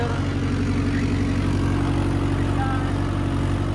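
Mahindra Yuvo 585 DI tractor's four-cylinder diesel engine running steadily under load, driving an 8 ft rotavator set fully down into the soil.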